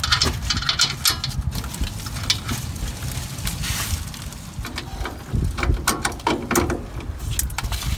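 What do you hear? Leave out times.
Ratchet wrench clicking in runs as the lower shock-mount bolt is turned and tightened.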